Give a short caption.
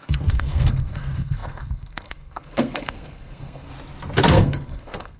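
A plywood storage drawer in a truck-bed camper sliding shut with a scraping rub. Scattered knocks and clicks from handling follow.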